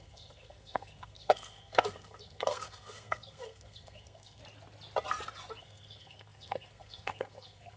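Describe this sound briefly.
Cooking at a wood-fired clay stove.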